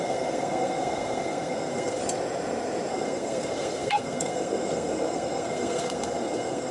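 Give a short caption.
Portable gas canister stove burning under a lidded aluminium mess tin of steaming whelks, a steady rushing sound of flame and boiling water.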